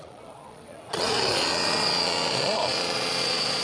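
A click, then about a second in the electric air compressor of a Slime flat tire repair kit switches on and runs steadily with a high whine, set to air only rather than pumping sealant.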